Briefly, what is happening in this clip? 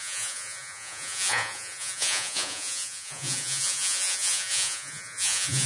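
Marinated chicken pieces being pushed onto metal skewers.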